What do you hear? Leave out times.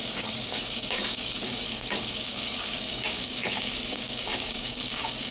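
Garlic, onion and meat pieces sizzling in hot oil in a frying pan while a wooden spatula stirs them, with scattered scrapes and taps of the spatula on the pan.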